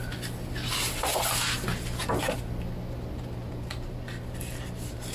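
Paper being handled: a brief rustle about a second in, with a few light taps and clicks before and after it.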